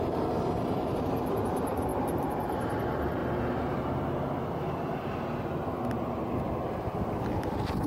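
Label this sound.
vehicle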